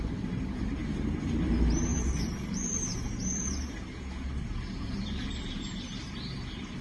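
Outdoor ambience: a low steady rumble, with a small bird chirping three times, high and quick, about one and a half to three seconds in.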